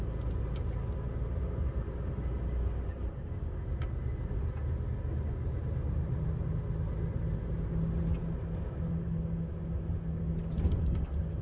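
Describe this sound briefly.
Low, steady rumble of a vehicle engine and road noise while driving along a narrow lane.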